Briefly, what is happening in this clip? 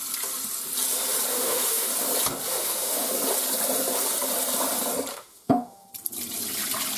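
Kitchen tap running into a metal rice cooker pot in a stainless steel sink, as glutinous rice is swished by hand and the rinse water poured off: washing the rice before cooking.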